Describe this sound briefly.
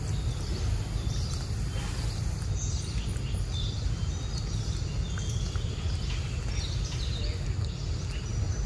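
Forest ambience: small birds chirping now and then over a steady low rumble.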